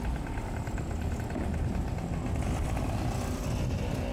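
Street traffic with a motorcycle engine running close by.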